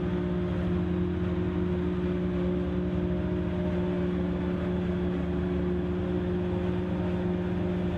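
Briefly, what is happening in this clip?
Mercedes-Benz MB Trac 800 tractor's diesel engine working steadily under load, driving a Taarup 101 forage harvester that is chopping maize. A constant hum with a steady tone.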